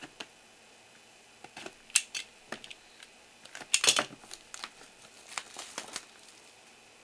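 Shrink-wrap on a sealed trading-card box being slit with a box cutter and torn away, plastic crinkling in scattered bursts, loudest about three and a half seconds in.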